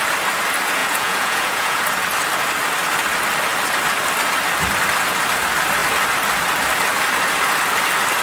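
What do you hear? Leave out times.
Steady rain falling, drops spattering on wet hard surfaces as an even hiss.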